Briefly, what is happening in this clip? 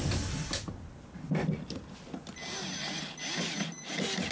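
Hand work on plastic engine-bay trim with a screwdriver.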